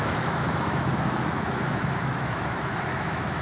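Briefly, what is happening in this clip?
Road traffic noise: a steady rush of vehicles.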